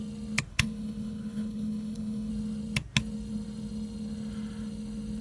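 Stepper motor of a rotary indexer running in continuous speed mode: a steady low hum with a fainter higher tone. Two pairs of sharp clicks break in, about half a second in and just past two and a half seconds in.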